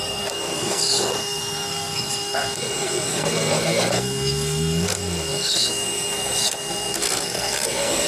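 RC rock crawler's electric motor and geared drivetrain whining steadily as the truck crawls slowly up rock, with scattered clicks and scrapes from the tyres and chassis on the stone. About halfway through, a lower drone rises in pitch for a couple of seconds.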